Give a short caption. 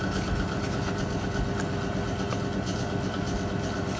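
A steady mechanical hum, like a motor running.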